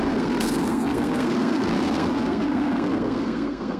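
Very loud, sustained rumble of a large explosion, a dense roar that starts to die away near the end.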